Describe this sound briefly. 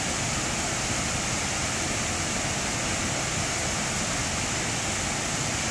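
Water rushing down rocky stream rapids over and around boulders: a steady, unbroken roar.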